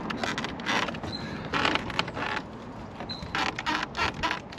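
Plastic suspension arms and hinge pins of a Traxxas X-Maxx rattling and clicking in a quick string of small knocks as they are wiggled by hand, checking for play in the sloppy upper arm.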